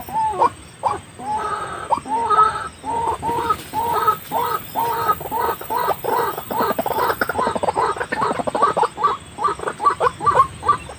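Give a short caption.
White-breasted waterhen calls.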